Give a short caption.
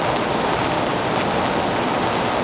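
Steady, even hiss with no change in level, a few faint ticks over it.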